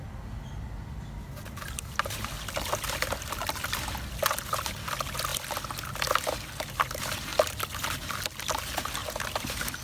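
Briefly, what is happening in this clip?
A block of dry red dirt is dipped and crumbled by hand in a bucket of water. Water sloshes and dribbles.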